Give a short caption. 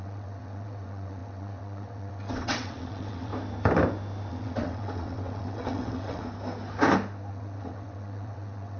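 Mendes 90 Bowlingo pinsetter running with a steady hum.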